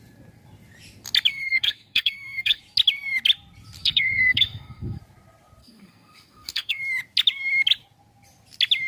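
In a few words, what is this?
songbird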